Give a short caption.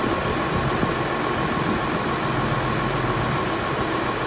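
Tractor diesel engines running steadily.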